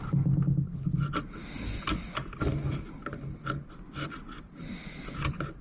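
Needle-nose pliers scraping and clicking inside a plastic clutch pedal housing as its springs are pried out, with scattered small clicks and knocks.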